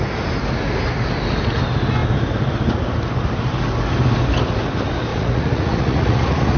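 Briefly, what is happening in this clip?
Steady road traffic noise from cars and motorbikes passing on a wet road, with wind rumbling on the phone's microphone.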